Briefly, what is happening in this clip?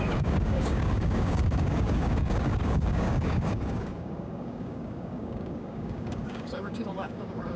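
Loud, steady low rumble of wind buffeting the microphone and a car driving on the road, heard inside the moving car.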